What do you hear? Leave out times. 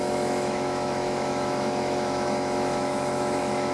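Air compressor running steadily while a pneumatic drywall texture hopper gun sprays, a constant hum with a hiss of air on top.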